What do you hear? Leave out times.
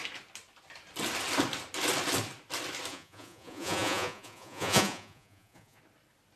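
Kitchen handling sounds: repeated bursts of rustling, crinkling and clatter, as a plastic bag of frozen French fries is picked up and handled.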